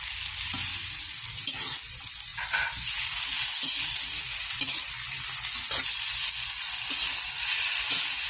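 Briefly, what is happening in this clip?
Chopped garlic and red onion sizzling in hot oil in a nonstick pan, with a spatula stirring and scraping against the pan in short strokes.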